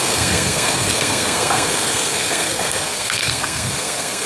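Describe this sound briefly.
Water jetting under pressure from a borewell casing, a steady rushing hiss of the water column and falling spray.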